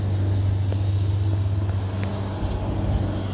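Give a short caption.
Diesel engine of a Mack front-loader garbage truck idling steadily with a low, even hum.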